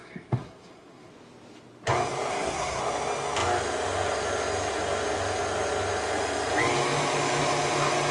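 KitchenAid Artisan stand mixer switched on about one and a half seconds in, its motor running steadily as it beats cookie dough in a steel bowl; its pitch steps up around six and a half seconds in.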